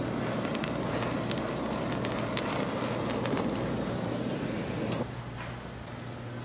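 Pork belly strips sizzling and crackling in oil on a hot flat-top griddle, with scattered metal clicks of tongs and spatula. A sharp click comes about five seconds in, and the sizzle cuts off suddenly, leaving a quieter steady hum.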